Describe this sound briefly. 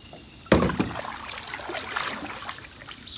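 Canoe paddles dipping and pulling through calm water in scattered strokes.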